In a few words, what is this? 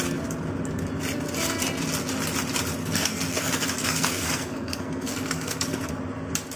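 plastic bag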